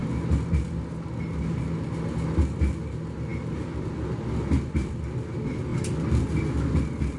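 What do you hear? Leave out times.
71-134K (LM-99K) tram running between stops: a steady rumble of wheels on the rails.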